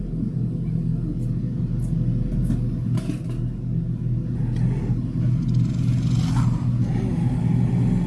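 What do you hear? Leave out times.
A steady low hum runs evenly throughout, with a few faint clicks over it.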